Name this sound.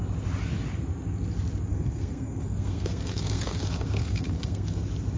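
handling noise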